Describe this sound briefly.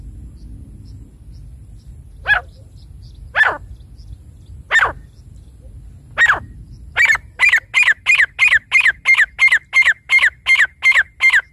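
Grey francolin (teetar) calling.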